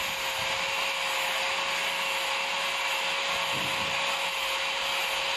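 Handheld electric angle grinder running at full speed and grinding a small piece of metal, a steady whine under an even grinding hiss.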